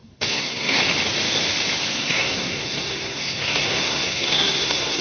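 A steady rushing hiss, strongest in the high range, that starts suddenly about half a second in.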